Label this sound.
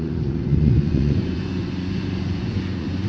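crop sprayer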